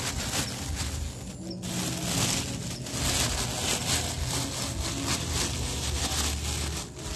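Thin plastic bags rustling and crinkling as they are handled, with a plastic bottle being slipped into one.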